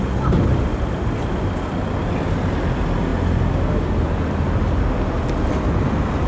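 Steady road traffic rumble, with a single sharp knock about half a second in.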